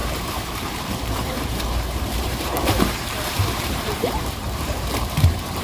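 A small fountain jet bubbling and splashing steadily into its pool while a Boston terrier swims through the water beside it, over a low rumble with a few soft thumps.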